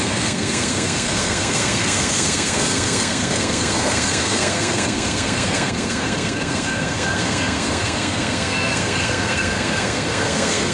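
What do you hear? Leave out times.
Freight cars rolling past with steady wheel and rail clatter.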